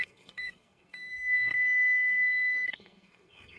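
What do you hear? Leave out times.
Dirt being dug and scraped in a small hole, a run of short sharp scrapes and knocks.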